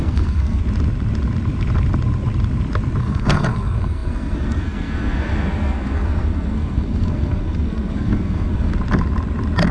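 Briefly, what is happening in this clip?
Wind buffeting the microphone of a bicycle-mounted camera while riding along a road, a steady low rumble with tyre noise, starting abruptly after a brief quiet moment.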